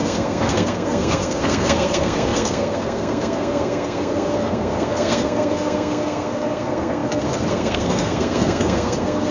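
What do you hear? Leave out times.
Interior running noise of a Mitsubishi Fuso Aero Ace tour coach on the move, with a steady drone and a whine that slowly rises in pitch.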